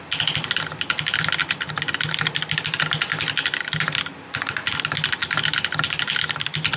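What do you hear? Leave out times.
Fast, continuous typing on an Amano V3 prototype mechanical keyboard: full aluminum case with burger mount, 2023 Nixie switches lubed on the stem, and GMK keycaps. A dense run of keystrokes is broken by a few short pauses.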